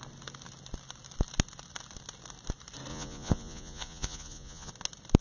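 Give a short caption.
Beef short ribs sizzling on the grate of an open wood-fire grill over live embers: a steady hiss with frequent sharp pops and crackles.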